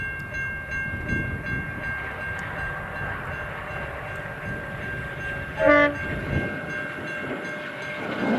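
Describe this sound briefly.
Freight trains passing: wagons roll by with wheel clatter and a locomotive horn sounds in long steady tones.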